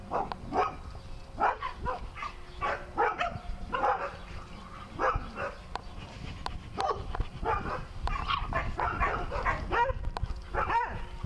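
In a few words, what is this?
dog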